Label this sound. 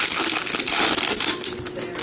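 card pack wrapper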